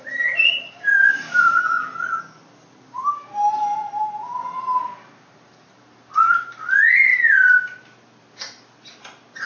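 African grey parrot whistling: three separate whistled phrases whose pitch glides up and down, followed by a few short clicks near the end.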